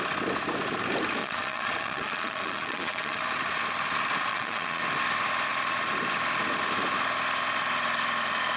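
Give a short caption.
Kubota power tiller's single-cylinder diesel engine running steadily under heavy load, with an uneven low chugging, as the two-wheel tractor strains to pull a trailer of rice sacks out of deep mud.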